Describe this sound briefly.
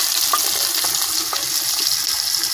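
Chopped onions sizzling in hot oil in a metal kadai.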